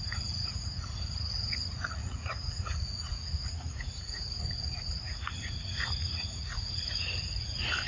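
Steady high-pitched insect drone over a low rumble, with scattered faint clicks. About seven seconds in comes a cluster of crisp clicks as a macaque bites and chews a piece of green mango.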